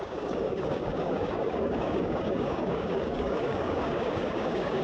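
Car driving at steady speed: continuous engine and road noise, loud and even throughout.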